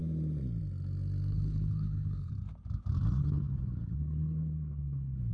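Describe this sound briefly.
Nissan Skyline R33's turbocharged straight-six engine, revved in a series of short blips that rise and fall in pitch.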